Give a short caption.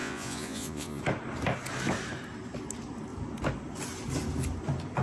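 Foil-faced flashing tape being handled and peeled: irregular sharp crinkles and snaps of the foil and its backing film, about eight of them.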